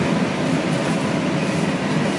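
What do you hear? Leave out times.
Toronto Rocket subway train braking into a station, heard from inside the car: a steady rumble of wheels and running gear.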